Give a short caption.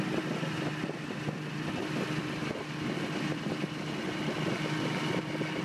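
Snowmobile engine running steadily at cruising speed, a constant hum whose pitch drifts slightly, over a rushing noise of travel.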